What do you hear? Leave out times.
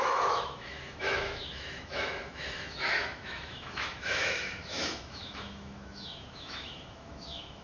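A woman breathing hard from exertion during a dumbbell exercise.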